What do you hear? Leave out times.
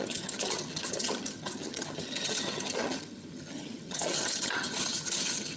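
Clear plastic wrapping crinkling and rustling as a wireless flash trigger is pulled from its foam tray and unwrapped by hand.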